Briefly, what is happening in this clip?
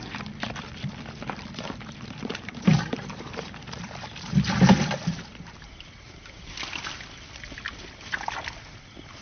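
Water sloshing and splashing from a fish trap being handled in floodwater, with scattered knocks.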